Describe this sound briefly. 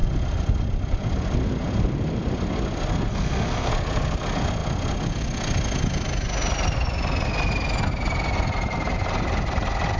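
Old Caterpillar D7 crawler dozer's diesel engine running with a steady heavy rumble.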